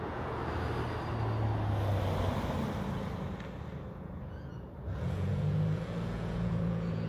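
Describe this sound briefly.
Cars passing on a street.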